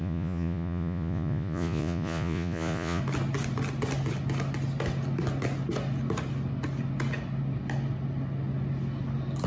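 Wire whisk clicking and scraping against a plastic mixing bowl as thick batter is scraped out, a quick irregular run of clicks. A steady low hum throughout, and one loud knock near the end.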